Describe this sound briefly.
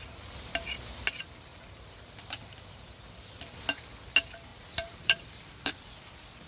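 Browned ground beef sizzling steadily in a cast iron skillet while diced onions are knocked out of a glass bowl, with about ten sharp, ringing clinks of glass and utensil spread through.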